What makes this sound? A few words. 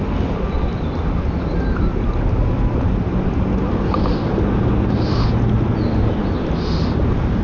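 river water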